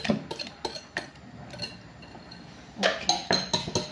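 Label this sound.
dishes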